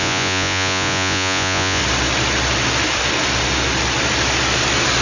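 20-inch electric fan mounted in an attic hatch as a DIY whole-house fan, running steadily: an even rush of moving air over a low motor hum.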